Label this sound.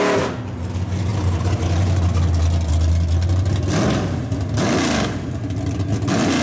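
car engine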